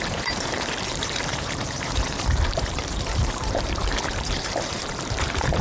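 Steel ladle stirring a pot of simmering chicken curry: the thick gravy slops and bubbles, with light clinks of the ladle against the steel pot, the sharpest about half a second in.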